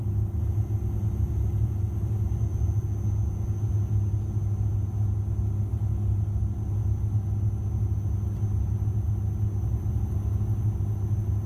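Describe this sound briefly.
Loud, steady cabin drone of a Bombardier Dash 8 Q400's two Pratt & Whitney PW150A turboprops and six-bladed propellers, heard through the cabin wall beside the engine during the descent on approach. A deep, even hum with fainter steady whines above it, unchanging throughout.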